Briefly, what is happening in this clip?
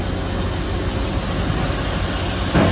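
Steady low drone of a log-loading crane's machinery running as its empty log grapple is raised and swung over the stacked logs.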